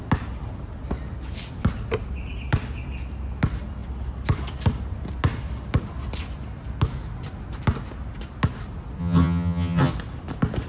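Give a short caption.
A basketball being dribbled.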